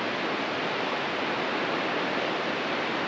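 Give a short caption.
Ocean surf on a beach.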